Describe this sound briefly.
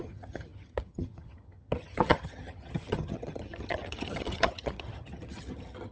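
Cardboard packaging and paper leaflets being handled: irregular rustling and sliding, with scattered light taps and knocks as the camera's inner cardboard box is pulled out of its retail box.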